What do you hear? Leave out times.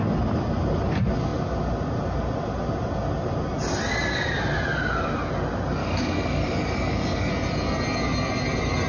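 E653 series train at the platform.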